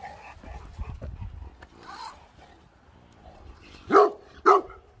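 A dog barks twice, two short loud barks about half a second apart, near the end.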